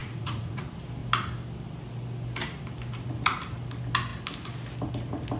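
Clear slime made with contact lens solution being stretched and pressed in the fingers, giving scattered small, sharp sticky clicks and pops, about a dozen at uneven intervals, over a faint steady hum.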